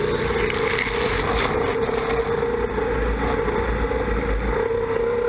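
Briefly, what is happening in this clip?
Water lapping with a few small knocks against a tunnel raceboat's hull.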